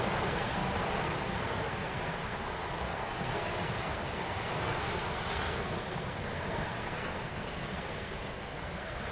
Laguna Verde, Región de Valparaíso, Chile - pacific ocean, waves
Laguna Verde, near Valparaiso, Chile. Sound of the waves and water flowing back over the sand, recorded near a power station
(Sony PCM D50, DPA4060)